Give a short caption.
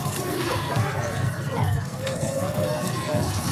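Martabak frying in a wide, shallow pan of hot oil, the oil sizzling and bubbling steadily.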